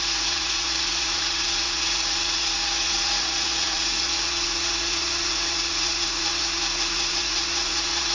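Drill running steadily with a small wire wheel scouring rust from the bore of a motorcycle frame's steering-head neck: an even motor hum under the scratchy hiss of the wire bristles on the metal.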